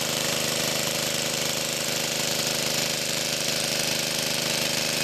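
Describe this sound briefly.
Engine-driven water pump running steadily at a constant speed while water gushes from its discharge hose.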